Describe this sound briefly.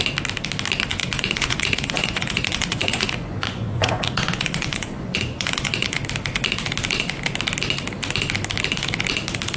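Fast, continuous typing on a mechanical keyboard fitted with Zuoce Pink Purple White linear switches in stock form (long-pole POM stems, factory lubed), with a few brief pauses.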